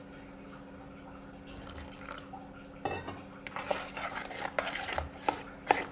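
Thick batter being mixed by hand in a stainless steel bowl, with sharp clinks and taps against the metal from about three seconds in, coming more often near the end. A steady low hum runs underneath.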